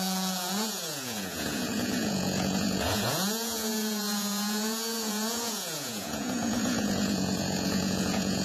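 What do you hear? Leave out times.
Husqvarna chainsaw running hard in a chainsaw mortiser jig, cutting a mortise into a timber post.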